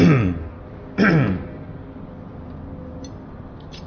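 A man clearing his throat: two short bursts, each falling in pitch, the second about a second after the first.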